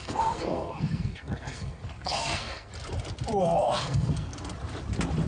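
A man's short, strained groans and exclamations as he holds a big fish on a heavily bent rod, the loudest about three and a half seconds in, over a steady low rumble.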